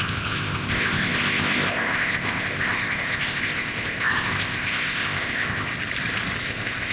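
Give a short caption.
Steady trickling, running water.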